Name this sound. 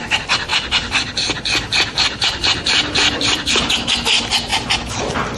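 dog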